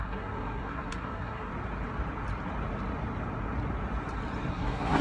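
Steady road and engine noise inside a moving car's cabin, with a few faint ticks. Just before the end comes a brief vocal sound from the driver.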